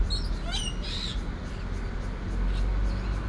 Changsha St., Taoyuan Dist. - Parrot shop
Parrot shop, In the shop selling parrots, Cicadas, Traffic sound